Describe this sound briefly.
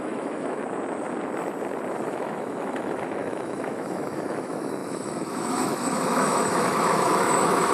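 JetCat P160 model jet turbine in a Skygate Hawk RC jet, running at low power as the model taxis: a steady jet rush with a thin high whine.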